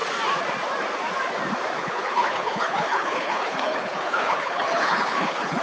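Distant, indistinct voices over a steady rushing background noise.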